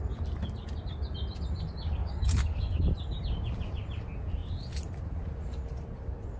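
A small songbird singing a rapid run of short chirping notes that ends in a rising sweep, over a steady low rumble, with a sharp click about two seconds in.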